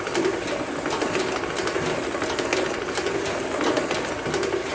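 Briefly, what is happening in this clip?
Befco Green-rite 258 overseeder turned slowly by hand crank: a steady rattling and clicking of the drive chain, sprockets and seed meters as seed is metered out for a calibration test.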